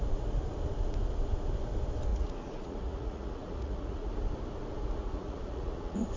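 Steady low rumble of a room air conditioner running, with a couple of faint ticks and a short hiss near the end.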